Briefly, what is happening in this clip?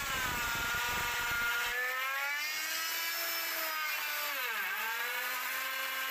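Plunge router running and cutting into a wooden door frame member. Its motor whine sags in pitch and recovers as the bit takes load.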